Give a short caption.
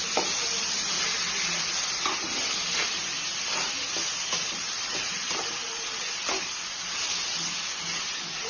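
Masala-coated chicken sizzling in a steel pan while being stirred, with a few light knocks of the spoon against the pan.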